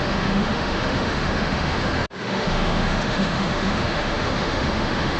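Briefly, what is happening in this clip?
Band sawmill machinery running steadily with a low engine hum, broken off abruptly a few times.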